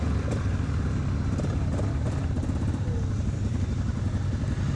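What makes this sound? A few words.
ATV engine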